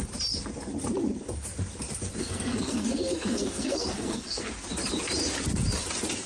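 Several fancy domestic pigeons cooing at once in a wire cage, a low, overlapping warble. A single low thump comes about six seconds in.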